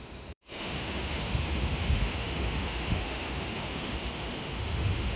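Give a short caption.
A steady, even hiss of noise.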